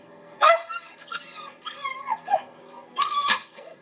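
A dog whining and yowling in a string of about six short calls that bend up and down in pitch. They start about half a second in, and the loudest comes near the end.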